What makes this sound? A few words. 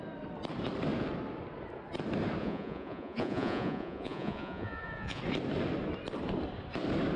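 fireworks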